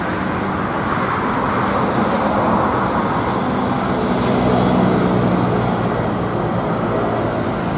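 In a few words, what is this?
traffic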